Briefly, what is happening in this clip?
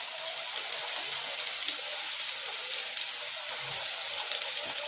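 Hot oil sizzling and crackling steadily around urad dal and green pea bondas deep-frying in a kadhai.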